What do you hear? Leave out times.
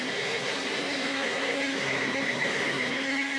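Diesel Dodge Ram 2500's Cummins engine held at high revs during a burnout, the rear tyres spinning in their own smoke.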